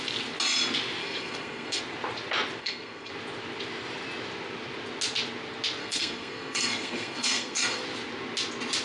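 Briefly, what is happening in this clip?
A flat metal spatula clinks and scrapes against a metal kadhai in irregular knocks while stirring a tempering of mustard seeds, dried red chillies and curry leaves frying in mustard oil.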